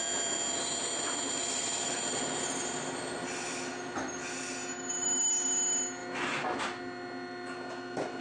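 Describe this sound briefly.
Eizan Electric Railway Deo 700 series electric railcar running, heard from inside the car, with a high-pitched squeal over the running noise.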